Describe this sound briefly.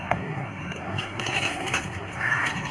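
A table knife clicking and scraping against a plastic tray and the cake's edge while chocolate syrup is spread over a cake, a handful of sharp clicks scattered over a steady low hum.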